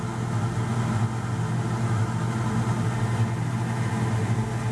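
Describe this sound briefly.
Steady, loud hum of an electric motor running in a chemistry lab.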